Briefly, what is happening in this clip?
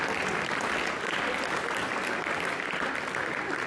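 Audience applauding.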